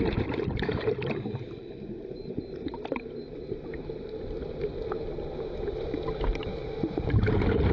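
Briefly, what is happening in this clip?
Scuba diver's open-circuit breathing underwater.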